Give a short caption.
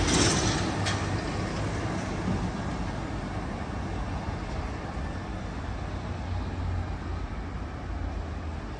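Road traffic: cars passing steadily along the street.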